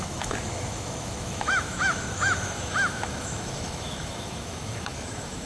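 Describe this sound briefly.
Geese honking.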